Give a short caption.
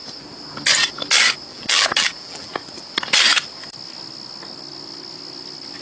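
A cordless power tool runs in several short bursts, taking the nuts off a bolt-on wheel spacer on a rear brake drum.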